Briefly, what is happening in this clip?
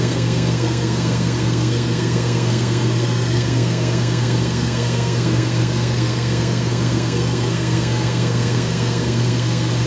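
A steady low machine hum that does not change.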